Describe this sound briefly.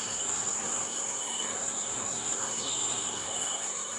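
Forest insects droning steadily at a high pitch, with a higher, on-and-off pulsing buzz above.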